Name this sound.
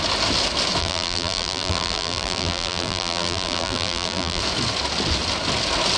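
rain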